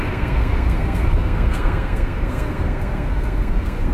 Fushun St., Taipei City - Walking in the small streets
MRT train sounds, Traffic Sound, Walking in the small streets, Binaural recordings, Zoom H4n+ Soundman OKM II